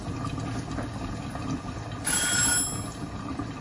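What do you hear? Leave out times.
Covered pot of chicken korma simmering gently on a gas hob, a faint steady bubbling under the glass lid, with a few soft clicks.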